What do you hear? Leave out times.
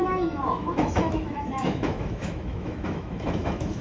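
JR Kyushu 813 series electric train running along the track, heard from the cab: a steady rumble of wheels on rail, broken by repeated clicks from the rail joints.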